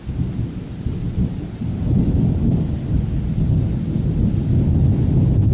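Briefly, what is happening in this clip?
Thunderstorm.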